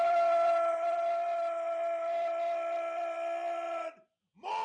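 A man's voice holds one long, steady yell for about four and a half seconds. After a short break come two shorter yells that fall in pitch.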